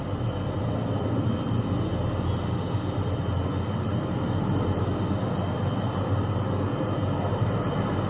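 Concorde's Olympus 593 turbojets on landing approach: a steady jet rumble with a low drone and a faint high whine over it.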